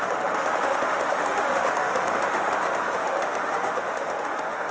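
Gauge One model train running on the garden railway track: a steady rumble with rapid clicking from the wheels, slowly getting quieter.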